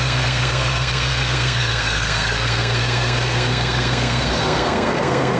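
1988 Chevrolet Corvette's L98 V8 idling steadily on a hot restart after a 20-minute heat soak with its new fuel pressure regulator, then switched off about four and a half seconds in; a fainter hiss lingers and fades after.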